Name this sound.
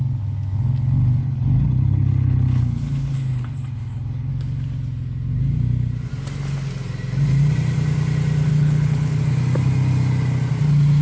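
SUV engine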